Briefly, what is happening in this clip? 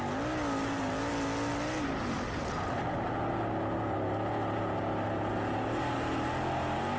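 Sprint car's V8 engine at racing speed, heard from on board.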